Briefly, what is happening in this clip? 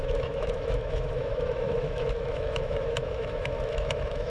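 Riding noise from a Brompton folding bike heard through a GoPro on the bike: a steady rush of wind and tyre rumble, with light rattles and clicks from the bike over the road surface.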